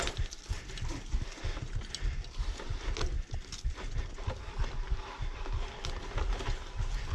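Mountain bike riding over a rough dirt trail: irregular rattles and knocks from the bike as it goes over bumps, over a low rumble of wind buffeting the camera's microphone.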